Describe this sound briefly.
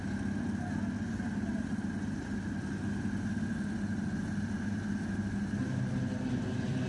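Diesel engines of an asphalt paver and the tipper truck feeding it running steadily: a low, even engine drone with a thin steady whine above it.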